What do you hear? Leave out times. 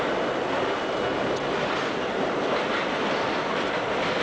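Budd R32 subway train running at speed through a tunnel: a loud, steady roar of wheels on rail with faint rail-joint clicks.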